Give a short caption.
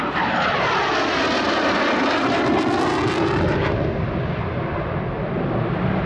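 F-16 Fighting Falcon's single jet engine at high power as the fighter flies past.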